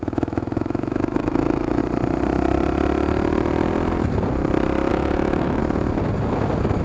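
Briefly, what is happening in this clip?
Honda XR250 Tornado's single-cylinder four-stroke engine through its aftermarket exhaust, heard on board while riding.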